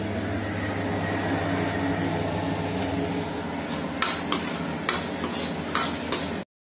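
Masala paste frying in a steel kadai with a steady sizzle, stirred with a steel spoon. In the second half the spoon scrapes and knocks against the pan several times. The sound cuts off abruptly near the end.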